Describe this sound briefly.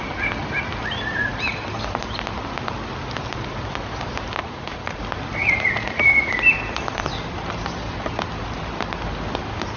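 Sharp, irregular taps of a great tit pecking at and striking a large hawk-moth caterpillar on sandy ground.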